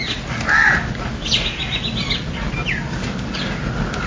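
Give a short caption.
Birds calling: small birds chirping with quick rising and falling notes, and a crow cawing several times.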